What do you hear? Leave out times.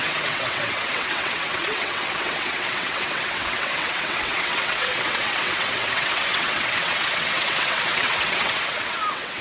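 Small waterfall pouring over a rock ledge into a shallow pool.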